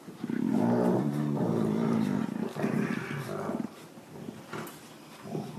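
A dog growling: a long, low grumbling growl of about three seconds, then a short growl near the end.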